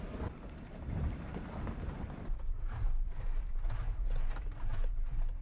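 4x4 vehicle driving over a rough desert dirt track: wind buffeting the microphone over a low rumble from the tyres and engine. About halfway through the sound turns to a deeper rumble with a string of knocks and rattles, and the wind noise returns near the end.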